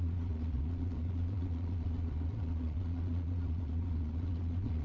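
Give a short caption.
Drag-racing Camaro's engine idling steadily, heard from inside the cockpit.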